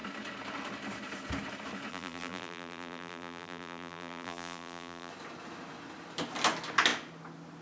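A refrigerator door and a glass beer bottle being handled: faint room tone, then a quick cluster of clinks and knocks about six seconds in, followed by a short low hum.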